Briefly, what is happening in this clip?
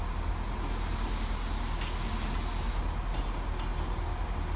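Irish Rail 201 class diesel-electric locomotive and its Enterprise carriages drawing slowly into a station.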